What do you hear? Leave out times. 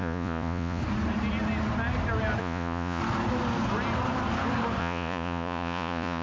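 A field of street stock race cars running laps on a dirt speedway oval, several engines revving and easing as the cars pass.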